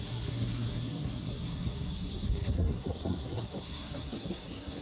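Engine of a decorated 4x4 SUV pulling out and driving away, a steady low hum that fades as it goes, with a short thump about two and a half seconds in.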